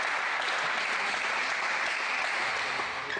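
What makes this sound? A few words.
applause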